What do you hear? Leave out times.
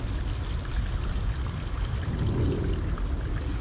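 Wind buffeting the microphone: a steady, uneven low rumble over an even rushing hiss.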